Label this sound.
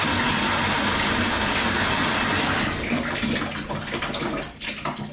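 bathtub faucet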